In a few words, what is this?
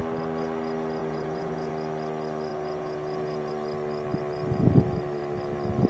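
warning siren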